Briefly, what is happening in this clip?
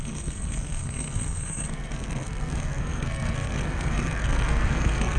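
Wind rushing over the microphone of a camera riding on a bicycle climbing a road, with the rattle of the bike.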